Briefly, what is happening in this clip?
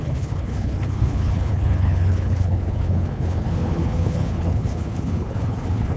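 Street traffic noise, a steady low engine rumble from passing or idling vehicles.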